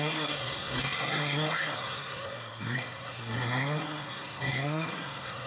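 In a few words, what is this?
brushcutter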